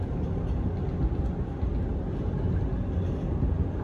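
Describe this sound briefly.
Kawasaki R211A subway car running along the track at speed: a steady low rumble of wheels on rail, with a few sharp clicks scattered through it.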